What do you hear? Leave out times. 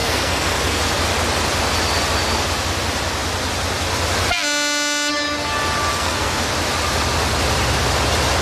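A CFR class 82 'Torpila' diesel-hydraulic locomotive approaches with a passenger train; its engine and the running of the wheels on the rails grow louder.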